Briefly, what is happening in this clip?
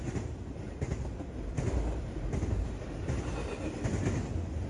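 Double-stack intermodal train's container well cars rolling past, a steady heavy rumble with a continuous clatter of wheel clicks.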